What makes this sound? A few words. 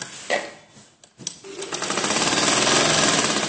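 sewing machine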